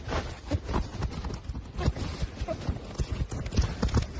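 A quick, irregular run of knocks and clatter, several a second.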